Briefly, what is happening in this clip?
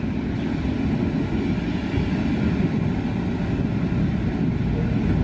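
Freight wagons rolling past on the track: a steady rumble of wheels on rail.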